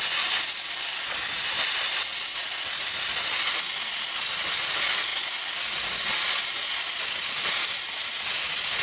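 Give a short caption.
Oxy-fuel cutting torch hissing steadily as it cuts through sheet steel.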